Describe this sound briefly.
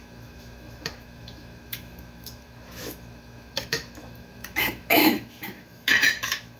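Metal spoon clinking and scraping against a plate of rice in scattered knocks.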